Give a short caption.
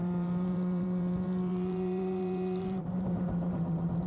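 Norton RCW588's freshly built twin-rotor Wankel rotary engine at racing speed, heard from on board the bike. The pitch climbs steadily through each gear and drops sharply at each gear change, about a dozen shifts, with a few longer stretches held at a steady pitch.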